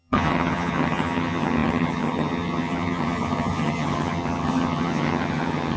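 A steady, loud mechanical rumble with a low hum, like a running motor or road traffic, starting after a brief gap of silence.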